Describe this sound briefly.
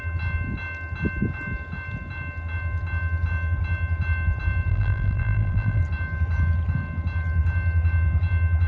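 CN freight train approaching behind a diesel locomotive: the engine's rumble grows louder while a bell rings steadily and rapidly throughout.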